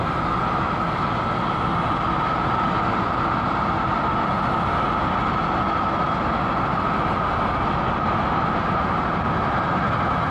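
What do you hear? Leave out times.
Container freight train headed by two locomotives passing, a steady rumbling rush of wheels and wagons that slowly builds.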